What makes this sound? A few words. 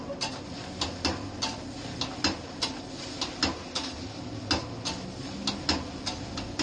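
wok and spatula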